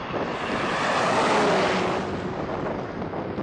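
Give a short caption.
Wind rushing over the microphone while riding along a highway.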